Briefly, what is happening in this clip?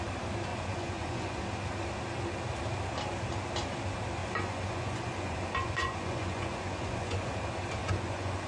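Kitchen range hood fan running steadily, with a few light clinks of utensils and cookware.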